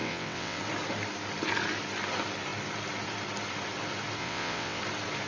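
Beef keema with green chillies frying in oil in a pot: a steady sizzle, with a low steady hum underneath.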